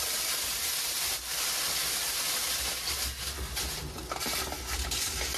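Packaging of a new hairbrush rustling and crinkling as it is handled and opened, with a few sharp clicks near the end.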